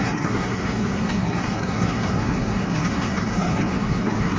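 Farm tractor's engine running steadily, towing a disc harrow through loose dirt.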